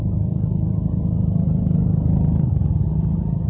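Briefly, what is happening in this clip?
A steady low engine-like rumble, as from a motor vehicle running nearby.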